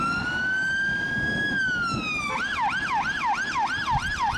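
Police car siren: one slow wail that rises and then falls, switching about halfway through to a fast yelp of about four sweeps a second.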